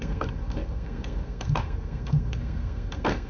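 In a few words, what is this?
computer mouse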